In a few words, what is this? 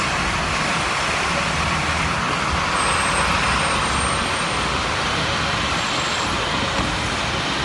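street traffic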